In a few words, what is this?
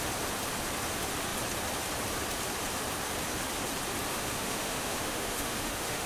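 rain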